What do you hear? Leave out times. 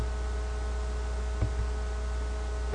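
Steady low electrical mains hum on the recording.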